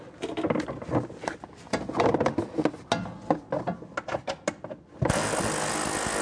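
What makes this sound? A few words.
power tool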